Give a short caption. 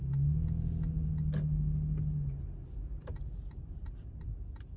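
Car driving, a steady low rumble of engine and tyres.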